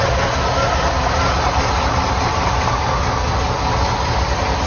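1961 Chevrolet Impala's engine idling smoothly and steadily, heard up close from the open engine bay.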